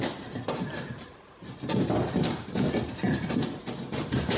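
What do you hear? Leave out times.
Plasterboard patch scraping and knocking against the cut edges of a hole in a plasterboard wall as it is pushed and worked into place.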